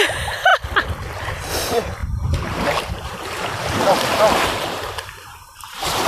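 Short distant shouts or calls from people, over steady wind noise on the microphone and water; the rushing noise swells, dips briefly about five and a half seconds in, then returns.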